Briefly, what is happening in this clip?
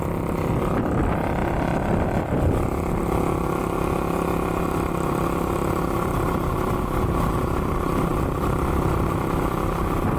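Motorcycle engine running steadily at riding speed, with wind and road noise.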